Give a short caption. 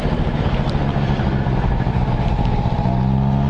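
Honda Dio AF27 scooter's small two-stroke engine running under way.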